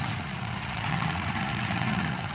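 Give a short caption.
Several demolition derby cars' engines revving hard at once, their pitches rising and falling over one another as the cars push against each other.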